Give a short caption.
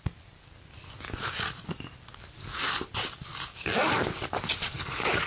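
Cordura nylon waist bag rustling and crinkling in the hands as a zippered pocket is pulled open and spread apart, in irregular crackling bursts that start after a moment of quiet.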